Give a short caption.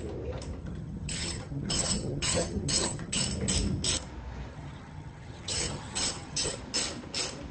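Socket ratchet wrench clicking in quick back-and-forth strokes as a bolt under a motorcycle seat is undone.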